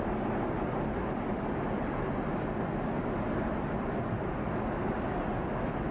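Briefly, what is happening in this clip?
Steady cabin noise inside a Boeing 777-300ER in flight: an even rush of engine and airflow noise.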